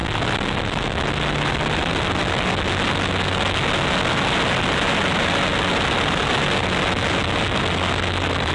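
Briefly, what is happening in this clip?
3W gasoline engine of a large radio-controlled aerobatic plane running loud and close, picked up by a camera mounted on the plane, its pitch shifting with throttle as the plane taxis and takes off.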